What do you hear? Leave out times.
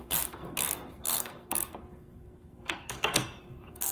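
A 13 mm ratchet wrench clicking as short bolts are run down and tightened into a steel mounting plate.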